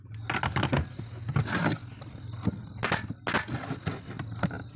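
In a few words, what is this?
hammer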